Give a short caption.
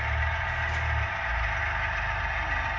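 HO-scale Union Pacific model diesel locomotives running on the layout, giving a steady engine-like hum over a low rumble that swells and eases.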